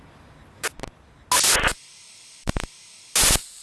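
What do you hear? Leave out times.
Short, abrupt bursts of hiss-like static.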